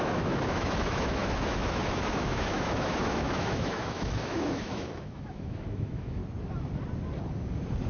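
Wind blasting the microphone and rushing water from a powerboat running fast, a loud, even roar that drops sharply about five seconds in, leaving a lower rushing noise.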